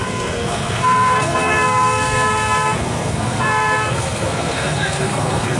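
A vehicle horn honks in a long blast of about two seconds, then a short one about a second later, over a steady rumble of traffic and engines.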